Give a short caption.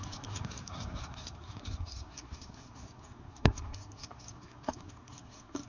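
A lamb suckling from a milk bottle's nipple, heard as faint, rapid wet clicks and smacks.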